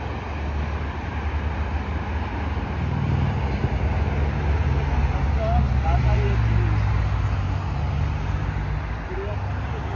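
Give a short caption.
Road traffic.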